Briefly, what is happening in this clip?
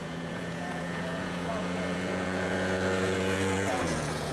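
A motor vehicle driving close past.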